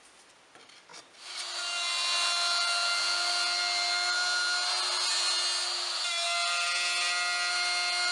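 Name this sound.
router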